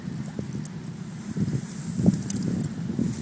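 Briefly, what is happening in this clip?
Rustling and crackling of grass and brush being moved through, with scattered light clicks.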